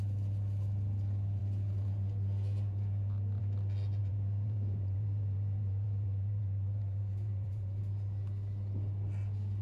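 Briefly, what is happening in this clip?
On board a Metro Cammell electric multiple unit train on the move.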